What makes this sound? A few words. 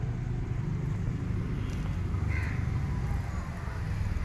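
rumble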